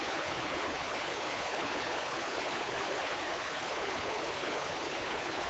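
Steady, even background hiss with no speech, and one faint tick near the end.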